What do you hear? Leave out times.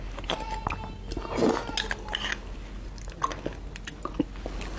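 Close-miked eating of braised beef bone marrow: steady wet chewing and lip-smacking, with about five louder bursts as marrow is sucked and scooped from the bones.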